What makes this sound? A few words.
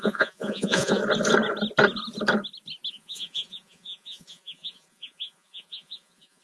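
duckling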